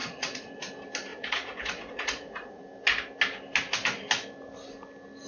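Computer keyboard keys pressed rapidly and irregularly, about four presses a second, while playing a game. A short hiss comes near the end, over a faint steady hum.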